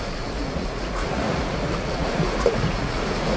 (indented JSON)
{
  "title": "near Pachia Ammos Beach, Samothraki, Griechenland - water cave",
  "date": "2019-06-30 12:00:00",
  "description": "inside a small cavity in the rocks, cliffs near pachia ammos beach samothraki",
  "latitude": "40.39",
  "longitude": "25.59",
  "altitude": "13",
  "timezone": "Europe/Athens"
}